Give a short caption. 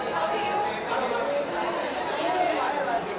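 Many voices talking over one another in a large room, with no single clear speaker: the chatter of a crowd.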